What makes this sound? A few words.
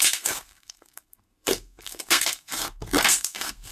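slime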